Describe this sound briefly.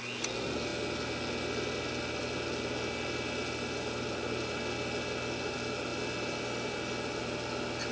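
Valve-grinding machine starting up.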